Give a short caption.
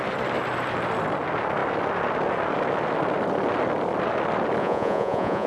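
Small motorcycle engine pulling up a steep hill under load.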